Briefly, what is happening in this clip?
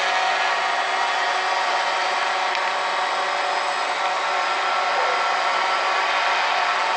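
DJI Phantom quadcopter's four electric motors and propellers whining steadily as it hovers and flies.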